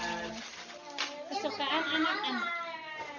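Children's voices talking in a small room, with one sharp tap a little over half a second in.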